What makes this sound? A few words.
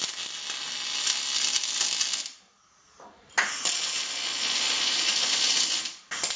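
MIG welder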